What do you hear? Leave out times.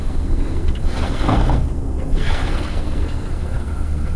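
Handheld percussive massage gun running, pressed against the neck and shoulder, giving a loud, heavy buzzing thud.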